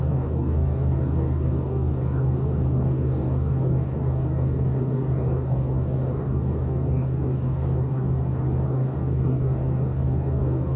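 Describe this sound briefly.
Boeing 717-200 airliner cabin noise near the rear-mounted Rolls-Royce BR715 turbofan engines in flight: a steady, loud low drone with a deep hum under a rushing air noise.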